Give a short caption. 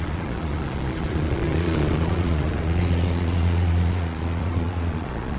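Road traffic with cars and motorbikes passing.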